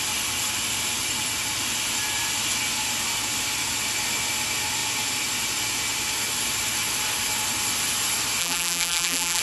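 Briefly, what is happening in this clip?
Vertical band saw of a sawmill headrig running steadily and ripping boards from a log: an even, hissing machine noise with a faint constant whine.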